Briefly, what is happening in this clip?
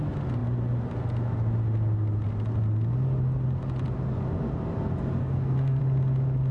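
2010 Mazda 3's four-cylinder engine running through a Corksport dual exhaust and short ram intake while driving, heard from inside the cabin. The low engine note is steady and shifts up and down in pitch several times as the car speeds up and eases off.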